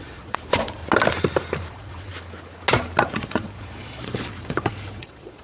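Hatchet splitting firewood into kindling on a chopping stump: sharp strikes with the wood cracking apart, in two pairs about two seconds apart, followed by a few lighter knocks.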